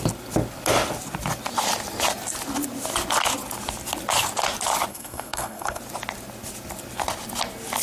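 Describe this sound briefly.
Home-made Rubik's cube being turned by hand: irregular clicks and scraping rattles of its layers turning, in quick clusters with short pauses between.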